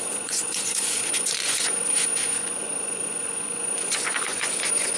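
Handling of a glossy paper catalogue: scattered short rustles and scrapes of fingers on the pages. Under it runs a steady high-pitched whine, a recording glitch.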